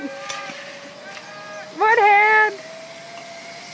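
A faint, steady whine from a zipline trolley running along the cable, its pitch creeping slightly upward, with a loud, drawn-out yell from a person about two seconds in that lasts under a second.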